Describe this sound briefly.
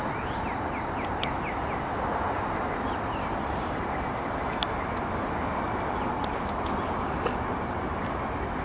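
Steady rushing outdoor background noise.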